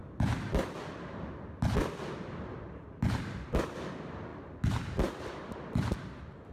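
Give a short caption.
Aerial fireworks firing and bursting.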